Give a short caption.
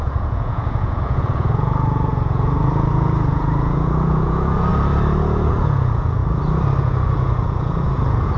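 Motorcycle engine running while riding through city streets, its note rising and falling repeatedly as the bike speeds up and slows, over a steady background of traffic.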